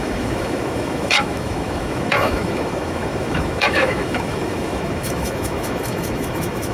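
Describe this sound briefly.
Steady rushing of a river.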